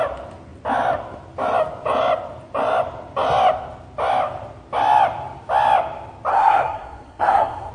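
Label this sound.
meerkat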